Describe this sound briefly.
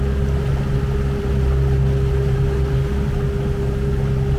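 Outboard motor of a Tahoe T16 boat running steadily underway, a constant hum with wind and water noise over it.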